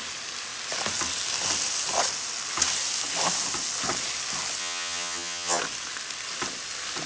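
Beans with calabresa sausage and seasoning sizzling as they fry in a metal pot, stirred with a spoon that scrapes against the pot now and then. The sizzle swells for a few seconds, from about a second in.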